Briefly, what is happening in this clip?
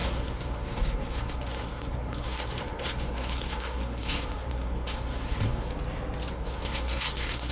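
Gloved hands handling trading cards and packaging: scattered clicks and rustles of a rigid plastic top loader and cards.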